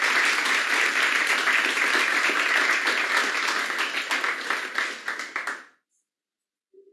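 Applause from many clapping hands, heard over a video-call connection; it runs for about six seconds and cuts off suddenly.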